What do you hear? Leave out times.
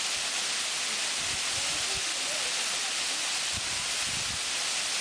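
Waterfall pouring onto rock: a steady, unbroken rush of falling water, bright and hissy.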